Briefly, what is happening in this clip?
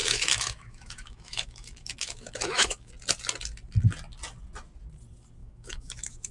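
Baseball card pack wrappers being torn open and crinkled, in irregular bursts of rustling, alternating with the cards being flipped and slid against one another.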